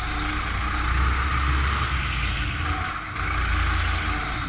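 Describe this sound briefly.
Go-kart engine running on a lap, heard from the driver's seat, its pitch rising and falling as the kart speeds up and slows for corners.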